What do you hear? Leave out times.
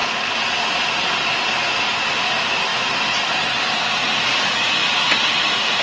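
A steady, loud hiss, like rushing air, with a few faint scattered clicks as the engine is turned over by hand with a long wrench.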